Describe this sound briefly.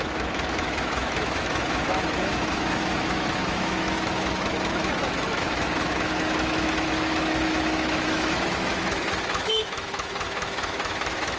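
Diesel engine of a backhoe loader running steadily close by.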